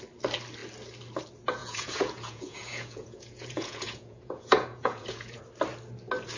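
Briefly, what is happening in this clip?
Wooden spoon stirring a wet mix of vegetables in a metal cooking pot.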